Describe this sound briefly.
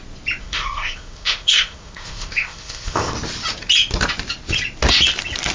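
A softcover pattern book being handled.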